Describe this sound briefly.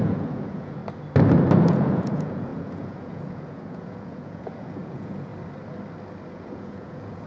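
Aerial firework shells bursting.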